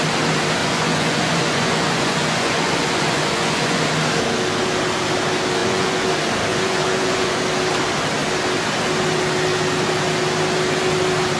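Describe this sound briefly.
Steady rushing of water pouring down a rock face, with the faint steady drone of a walking excavator's engine under it.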